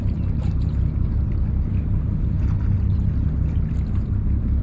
鹽埕區沙地里, Kaohsiung City - In the dock
In the dock